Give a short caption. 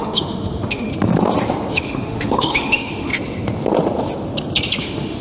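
Tennis rally on a hard court.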